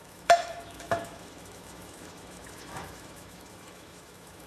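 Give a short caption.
Stainless-steel pressure cooker and spoon clinking.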